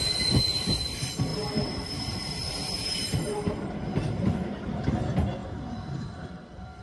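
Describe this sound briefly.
Heritage passenger coaches rolling past close by on steel wheels, clattering and clicking over the rails.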